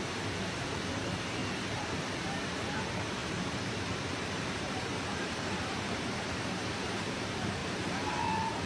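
Heavy rain pouring down in a steady, even hiss, with faint voices in the background.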